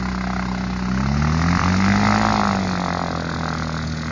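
Homebuilt light aircraft's propeller engine running as the plane taxis past on grass. The engine note climbs about a second in, peaks around two seconds, then eases back down.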